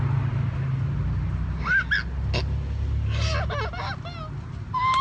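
Muffled, closed-mouth squeals and whimpering hums from two people holding mouthfuls of very sour candy they may not spit out: a short rising-and-falling squeak about two seconds in, a cluster of wavering squeaks around three and a half to four and a half seconds, and a held high hum near the end.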